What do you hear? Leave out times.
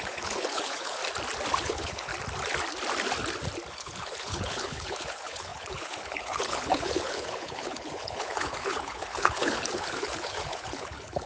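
A person wading through river water about waist-deep, the water sloshing and swishing around them with each stride.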